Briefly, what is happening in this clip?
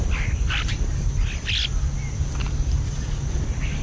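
European starlings, several of them moulting juveniles, feeding on the ground and giving short, scattered chirps and harsh calls.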